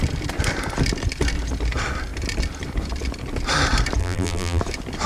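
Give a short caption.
Diamondback Mission 1 mountain bike descending at speed: tyres clattering over a wooden boardwalk and the bike rattling, under heavy wind buffeting on the camera's microphone.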